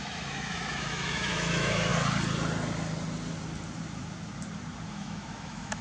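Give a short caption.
Motor vehicles passing by on a road, each one swelling and fading with a falling pitch as it goes past.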